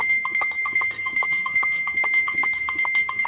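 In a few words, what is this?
sound effect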